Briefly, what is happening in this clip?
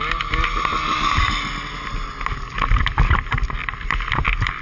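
Ski-Doo snowmobile engine running and revving as the sled rides through snow, its pitch rising and falling. Sharp knocks and thumps come thick through the first two-thirds.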